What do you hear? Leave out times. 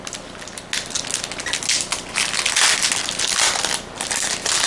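Foil wrapper of a Magic: The Gathering booster pack being crinkled and torn open by hand.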